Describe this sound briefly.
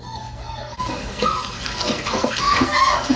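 Yellow Labrador puppies whining and squealing in short, high cries.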